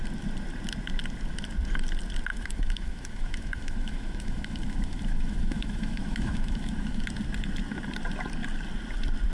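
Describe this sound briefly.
Underwater ambience through a GoPro's waterproof housing: a steady muffled rumble of moving water, dotted with scattered sharp clicks.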